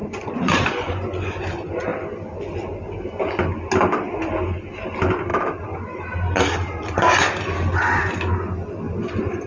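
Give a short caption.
Irregular metallic clinks and clanks of kitchen utensils against a stainless steel pot while soaked rice is added to boiling water, over a faint steady low hum.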